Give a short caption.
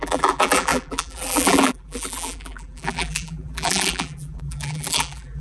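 Makeup brushes and pencils clattering against their glass and acrylic holders as they are handled: a run of separate clicks and knocks.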